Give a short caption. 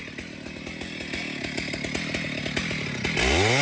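Large Stihl MS 881 chainsaw idling.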